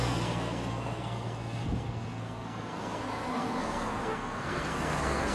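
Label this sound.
motorbike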